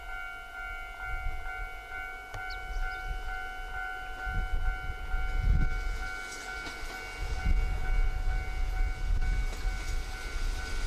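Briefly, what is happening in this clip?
Diesel railcar running with a steady high whine over a low engine rumble at the station.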